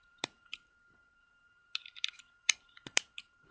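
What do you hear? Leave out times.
Lego plastic bricks being handled and snapped together by hand: irregular sharp plastic clicks, coming in small clusters with short pauses between.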